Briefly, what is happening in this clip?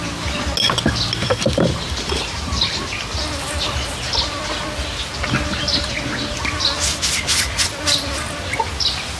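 Seasoning spooned onto a salad in a steel bowl: scattered light clicks and taps of the spoon.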